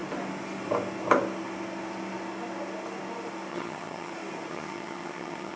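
Steady electrical hum with two short knocks about a second in, as a plastic food-processor bowl is tipped against a glass mixing bowl and ground soybean paste is scraped out with a spatula.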